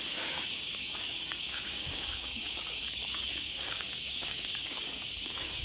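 Steady high-pitched buzzing of a cicada chorus, with faint footsteps on the ground.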